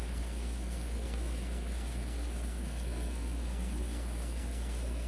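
Steady low background hum with a faint, thin high-pitched whine above it, unchanging throughout, with no distinct knocks or tool sounds.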